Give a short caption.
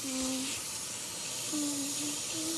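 Kitchen faucet running as raspberries are rinsed in their plastic container.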